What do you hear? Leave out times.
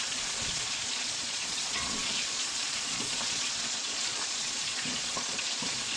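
Chunks of cornmeal-battered crappie deep-frying in grease heated almost to smoking: a steady, even sizzle.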